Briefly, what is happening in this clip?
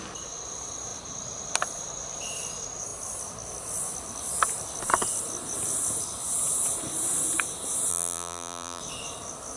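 Insects trilling.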